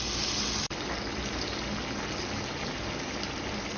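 Fish pieces frying in a tomato and ketchup sauce in a wok, sizzling steadily, with a brief cut-out about a second in.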